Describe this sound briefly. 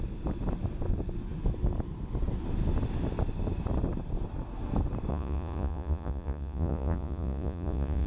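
Freight train cars rolling past below: a steady low rumble with frequent clanks and clicks of wheels on the rails, mixed with wind on the microphone.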